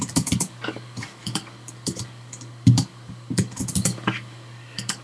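Typing on a computer keyboard: irregular runs of keystroke clicks with a few heavier key presses. A faint steady low hum lies under it.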